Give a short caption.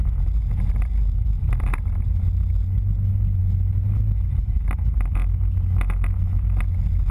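Car driving on a snow-covered road: a steady low rumble of engine and tyres, with scattered knocks and clicks throughout.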